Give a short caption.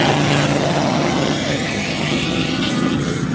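Several speedway motorcycles with single-cylinder engines racing on an ice track: a loud, continuous blend of overlapping engine notes that shift in pitch as the riders accelerate.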